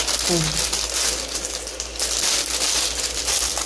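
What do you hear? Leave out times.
Clear plastic bag crinkling and rustling in irregular crackles as it is handled and folded around an object.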